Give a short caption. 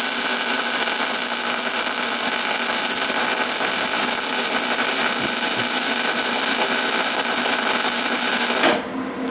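MIG welder running one continuous bead, the arc sizzling steadily as the ring gear is welded to its shaft.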